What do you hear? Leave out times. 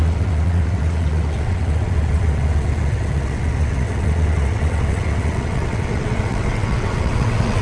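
City road traffic.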